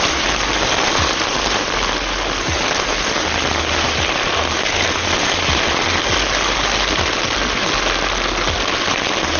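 Chopped onion, garlic and tomato paste frying in oil in a pan, a steady sizzle with scattered small crackles while it is stirred with a silicone spatula.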